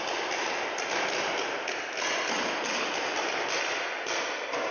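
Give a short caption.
Paintball markers firing in rapid runs of shots that echo around a large indoor hall.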